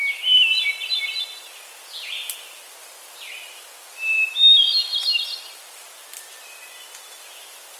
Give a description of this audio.
Hermit thrush evening songs. Zoom H2n with EQ and levels postprocessing.